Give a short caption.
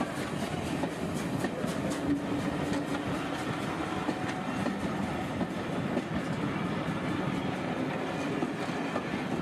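Coaches of a steam-hauled passenger train rolling past close by, their wheels clattering steadily over the rail joints.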